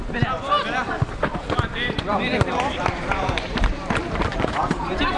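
Football players shouting and calling to each other during play, cut by repeated sharp thuds of the ball being kicked.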